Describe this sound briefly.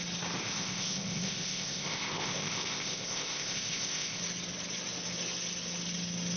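A wooden spoon stirring in a steel cooking pot.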